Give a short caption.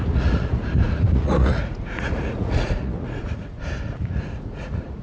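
Strong gusting wind buffeting the camera microphone.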